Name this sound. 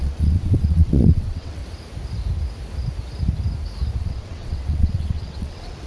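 wind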